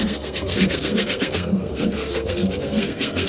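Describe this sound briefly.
A small metal blade is scraped rapidly back and forth over a shoe's sole, in runs of quick strokes with brief pauses between them.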